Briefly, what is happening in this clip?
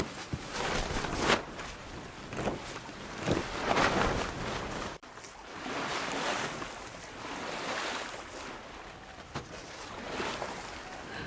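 Wind buffeting the microphone and seawater rushing along a sailboat's hull under spinnaker, rising and falling in uneven surges.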